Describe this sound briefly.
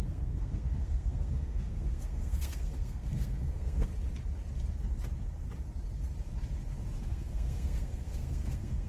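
Cabin noise of a car driving: a steady low rumble of engine and tyres.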